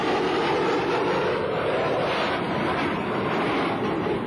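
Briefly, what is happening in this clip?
Loud, steady jet noise from a US Navy Blue Angels F/A-18 Hornet's twin turbofan engines as the jet flies past.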